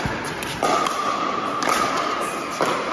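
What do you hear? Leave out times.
Pickleball rally: paddles striking a plastic pickleball, about ten sharp pops at irregular intervals, with the ball's bounces, in a large indoor hall.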